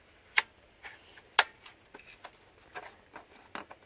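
A string of sharp clicks and lighter ticks, two louder ones about half a second and one and a half seconds in: the flip-up fuel and bar-oil filler caps of a Husqvarna 450 Rancher chainsaw being handled.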